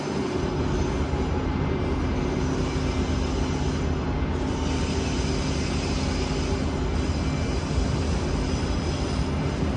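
Renfe Rodalies double-deck electric multiple unit running slowly into the terminus: a steady rumble of wheels on rail with a low, even electrical hum from the traction equipment.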